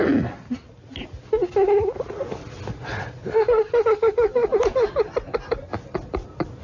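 A man giggling uncontrollably: a quick string of short, high-pitched laughs that starts about one and a half seconds in and comes faster and denser through the middle.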